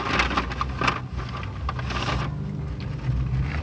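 Crackly rustling and clicking of a paper napkin being handled while eating, busiest in the first second or so, with a brief hissy crinkle about two seconds in. A low steady hum runs underneath.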